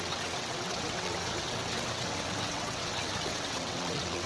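Fast river water rushing steadily through a bamboo fish trap and over its slatted floor.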